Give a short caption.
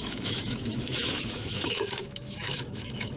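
Logs being handled and stacked into a log wall: irregular knocks of wood on wood, with scraping as the logs are pushed into place between the upright stakes.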